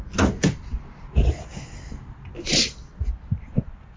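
Sharp clicks and a dull knock as the hood release lever of a 2006 Toyota Land Cruiser 100 Series is pulled and the hood pops off its latch. A short hissing rush about two and a half seconds in, then faint taps.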